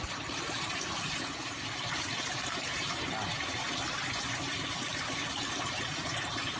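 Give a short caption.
Steady rushing of running water, even throughout, with a few faint ticks.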